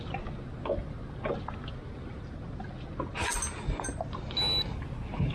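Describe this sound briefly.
Scattered knocks and clatter of handling on a small fishing boat.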